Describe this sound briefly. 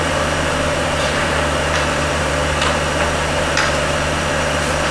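A steady low hum with a faint higher tone over it, unchanging throughout.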